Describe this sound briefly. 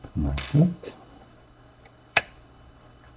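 Irregular small, sharp clicks and ticks of a Torx screwdriver and tiny screws being worked out of a laptop's bottom panel.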